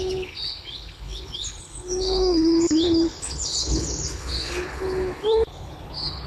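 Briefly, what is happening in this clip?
Small birds chirping and trilling again and again.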